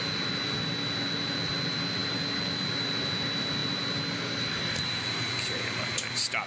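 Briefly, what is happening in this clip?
Water pump motor driven by a variable frequency drive (VFD), running steadily with a constant high-pitched whine over a steady hum.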